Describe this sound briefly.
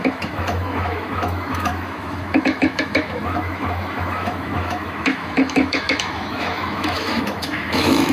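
Tire-changing machine mounting a 1997 Acura NSX front tire onto its alloy wheel with a tire bar: sharp metal clicks and clanks, several in quick runs of four or five, over a low hum that comes and goes.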